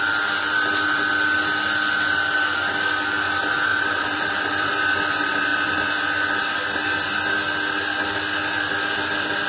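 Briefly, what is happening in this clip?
U-UA5025 mini CNC wood-turning lathe running, its spindle spinning a wooden makeup-brush handle while the tools cut it, a steady high-pitched whine over a rough cutting hiss.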